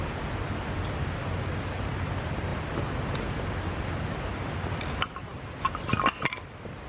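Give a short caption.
Steady rushing of a nearby river, with scattered sharp crackles and pops from a wood bonfire.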